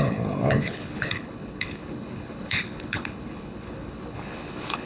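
Scattered light clicks and taps of a plastic baby spoon and small fingers against a metal bowl: a handful of sharp ticks a second or so apart, the loudest about two and a half seconds in.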